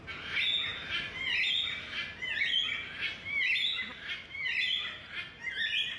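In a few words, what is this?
macaw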